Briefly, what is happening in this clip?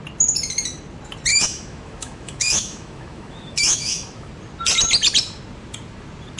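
Lovebird calling: a burst of chatter.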